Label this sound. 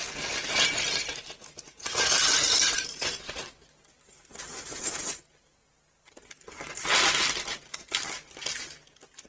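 plastic bag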